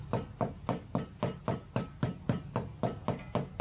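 Rapid, even knocking on a water-filled tractor tyre, about three to four dull knocks a second.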